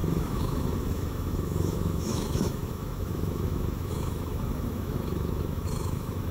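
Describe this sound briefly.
Siamese cat purring steadily and close up.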